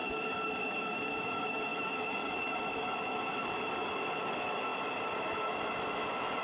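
Train running at a steady speed, a constant high whine over the rumble of the running gear.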